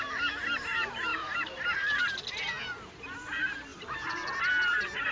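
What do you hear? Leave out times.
A flock of birds calling.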